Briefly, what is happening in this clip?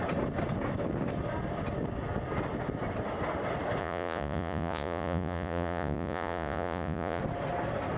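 Rack-and-pinion mountain railway train running downhill, heard from an open carriage window: a steady rumble and clatter of wheels and pinions on the toothed rack rail.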